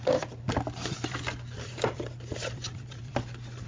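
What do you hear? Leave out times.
Hands handling packaging: cardboard, paper and a plastic bag rustling, crinkling and tearing.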